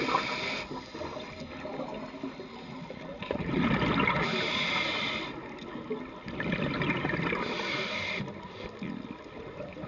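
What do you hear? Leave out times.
Scuba diver's own breathing through a regulator, recorded underwater.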